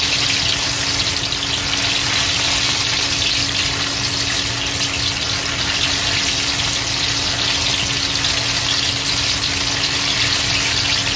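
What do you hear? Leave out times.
Chicken wings deep-frying in hot oil under a mesh splatter screen: a steady, even sizzle.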